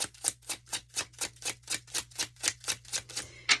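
A deck of tarot cards being shuffled in the hands: a steady patter of about four card strokes a second, with a sharper snap near the end.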